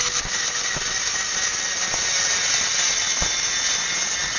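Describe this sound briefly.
Electric angle grinder grinding the steel oil pan around its drain plug seat: a steady high-pitched whine with scraping grinding noise.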